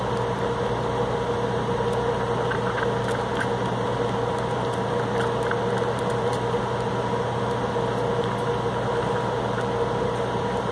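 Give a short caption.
Steady mechanical hum with a few fixed pitches in it, unchanging throughout, with a few faint clicks now and then.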